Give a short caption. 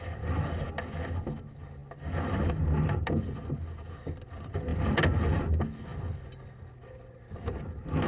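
Sewer inspection camera's push cable being pulled back through an ABS sewer line: uneven rounds of scraping and rubbing.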